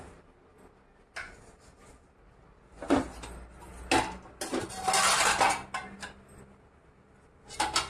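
Kitchen utensils and dishes clinking and clattering during cooking: a few separate knocks, then a longer, louder run of clatter about five seconds in, and one more knock near the end.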